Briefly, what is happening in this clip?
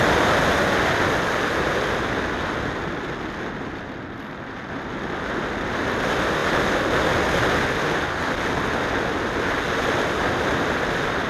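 Airflow rushing over an RC slope glider's onboard camera microphone, a steady rush of wind noise that swells and fades in slow waves.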